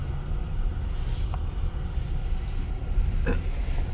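Low rumble of a Tesla Model S Plaid rolling slowly, its tyre and road noise heard from the cabin, with one short squeak about three seconds in.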